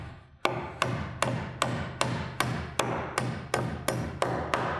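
Hammer driving nails through a wooden sub fascia board into the rafter tails: a steady run of quick strikes, about four a second, each ringing briefly, after a short pause near the start.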